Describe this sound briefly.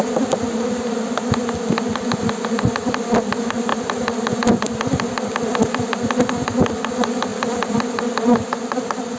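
Uruçu-amarela stingless bees buzzing in numbers over an opened hive, a steady hum.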